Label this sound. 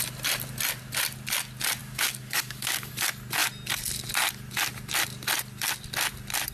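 pepper grinder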